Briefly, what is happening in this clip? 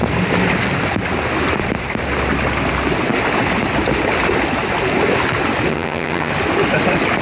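Floodwater splashing and churning steadily around wading legs and car tyres as people push a car through a flooded street.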